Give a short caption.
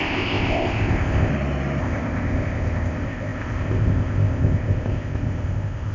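A calf bawling several times in short rising-and-falling calls.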